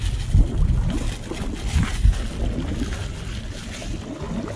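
Wind buffeting the microphone in low rumbling gusts, with the light crinkle of a thin plastic bag being handled.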